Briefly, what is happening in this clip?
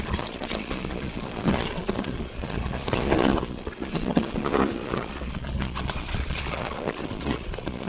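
Mountain bike descending a rough dirt singletrack at speed: tyres rolling over dirt, roots and rocks and the bike rattling over the bumps, with wind buffeting the microphone, in uneven surges.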